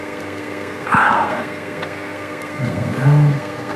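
Steady mains hum with faint handling of small parts, a short breathy exhale about a second in, and a brief low hummed vocal sound near the end.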